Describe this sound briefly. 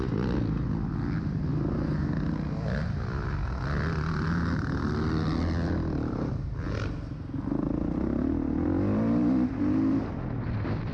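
Motocross bike engine, heard onboard from the rider's own bike, revving up and dropping back again and again through gear changes and off the throttle, several times across the lap.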